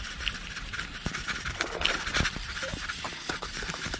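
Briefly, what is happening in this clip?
Baitcasting reel being wound and rod handled while a hooked small bass is brought in, giving irregular clicks and knocks, with wind rumbling on the microphone.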